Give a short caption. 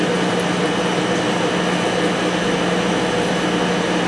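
Steady mechanical hum of a running appliance, like an air conditioner or fan, holding a few constant tones with no change throughout.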